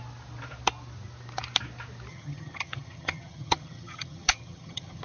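Small, sharp mechanical clicks from the safety and trigger mechanism of a Manlapat .22 CO2 air rifle being handled, about ten of them at irregular intervals.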